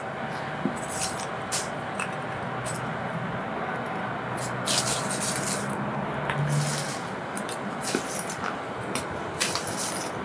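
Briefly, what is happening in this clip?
Lumps of charcoal clinking and knocking as they are dropped by hand into a clay charcoal stove, a dozen or so short clatters at irregular intervals, with a plastic bag rustling now and then.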